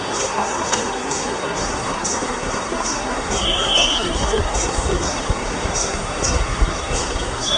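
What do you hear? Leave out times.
Cloud-forest ambience with birds calling.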